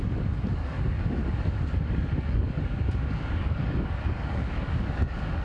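Boeing 747 jet engines running at taxi power as the airliner rolls along the taxiway: a steady low rumble.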